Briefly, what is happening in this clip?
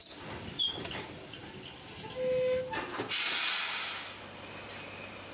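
Steam locomotive at a station.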